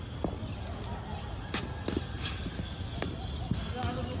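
Several sharp, short knocks, about four, a second or so apart: leather cricket balls being struck with bats in the practice nets.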